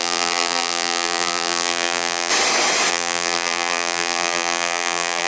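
MSR PocketRocket canister stove burning turned up high, its gas flame giving a steady, even hiss.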